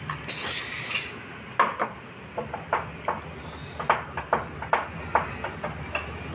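Hand tools clinking and tapping on the washing machine's steel gearbox mounting plate and its nuts as the fasteners are undone: a run of irregular sharp metallic clicks, one ringing briefly. The sound cuts out near the end.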